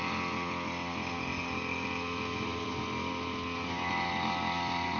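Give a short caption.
Backpack brush cutter's small engine running steadily as it cuts grass.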